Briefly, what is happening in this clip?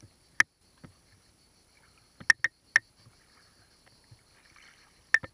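Footsteps wading through a shallow pebbly river in sandals: irregular splashes and stones knocking underfoot.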